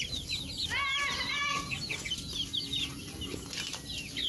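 Chickens peeping and clucking: many short high chirps, with a longer call about a second in. A single sharp tap about three and a half seconds in.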